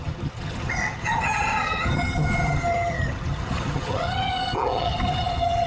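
A rooster crowing twice: two long drawn-out calls, the first falling away at its end, the second rising and then held. A low thump comes about one and a half seconds in and a sharp click near the end.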